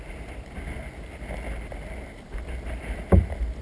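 Low wind rumble on the microphone over water around a canoe, with faint rustling of a plastic bag being handled, and one sharp knock a little past three seconds in.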